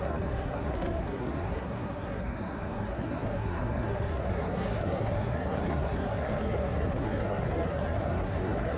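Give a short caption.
Steady rushing of flowing creek water.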